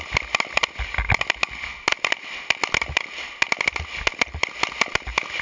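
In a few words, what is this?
rifle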